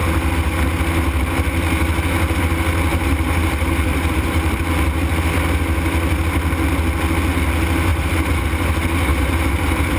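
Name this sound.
aircraft engine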